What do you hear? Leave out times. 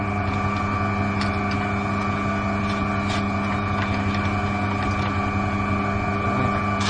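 Peugeot Outillage pillar drill's electric motor running steadily without load: an even hum with a fixed high whine, with a few light clicks.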